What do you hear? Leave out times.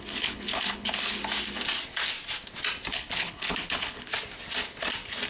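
Metal spoon stirring and scraping a damp, crumbly powder of borax, washing soda and Epsom salt with lemon juice in a plastic bowl: rapid, irregular scratching and clicking. The mix is still too dry to stick together.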